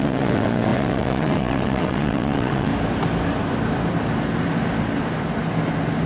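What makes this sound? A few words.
motor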